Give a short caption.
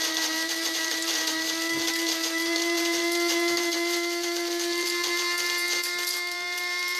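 Cuisinart electric burr coffee grinder grinding coffee beans at a drip-grind setting.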